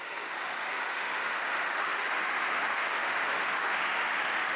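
Congregation applauding, the clapping growing steadily louder.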